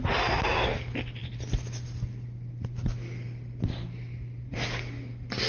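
Rustling and handling noise from a handheld phone being moved about, with a few sharp clicks, over a steady low hum. There is a burst of rustling in the first second and two more near the end.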